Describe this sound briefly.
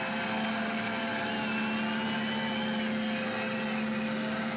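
Electric guitar feedback and amplifier drone held after the band stops playing, with a steady low hum and a higher squeal that wavers in pitch above it.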